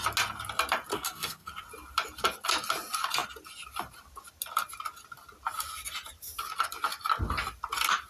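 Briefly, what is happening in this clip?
Hands handling wires and cable connectors on a circuit board in a plastic home-theatre case: irregular small plastic clicks and taps, with stretches of rubbing and scraping between them.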